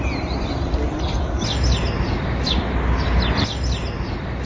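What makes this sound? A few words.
bird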